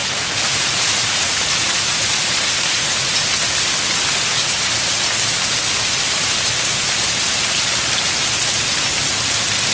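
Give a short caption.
Sleet falling in a steady hiss.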